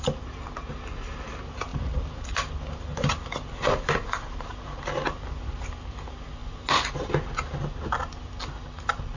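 Scattered clicks, taps and light scrapes of a small cardboard retail box being worked open by hand, the box resisting opening. A sharp click about six and a half seconds in is the loudest.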